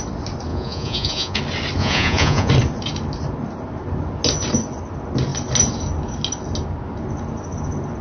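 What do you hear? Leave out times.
A cat playing with a feather wand toy on a corrugated cardboard scratcher: scattered light clicks, scratches and rustles of claws on cardboard and feathers brushing.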